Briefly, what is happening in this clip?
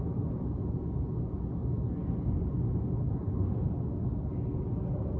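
Steady low rumble of background room noise in an enclosed handball court, with no ball strikes.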